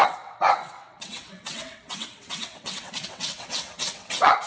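A domestic cat making short, sharp, bark-like calls a few times a second, with louder ones near the start and again near the end.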